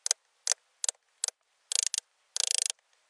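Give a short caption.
Wood chisel, pushed by hand, paring and chopping out the waste between hand-cut dovetails in a softwood board. It makes many short crisp cuts and scrapes.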